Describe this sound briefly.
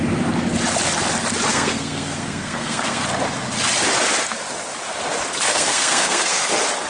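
A jet boat's engine running as it passes close by.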